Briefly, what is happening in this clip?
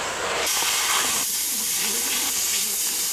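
Gas cutting torch hissing steadily as its flame cuts through steel plate.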